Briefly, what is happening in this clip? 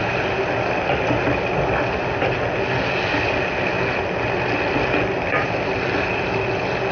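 Prawns frying in an oily onion-and-spice masala in a non-stick wok: a steady soft sizzle as they are stirred with a wooden spoon, with a few sharp taps of the spoon against the pan.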